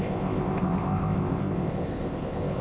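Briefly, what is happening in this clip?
Engine of a three-wheeler running at riding speed, its note climbing and dropping several times as the throttle changes.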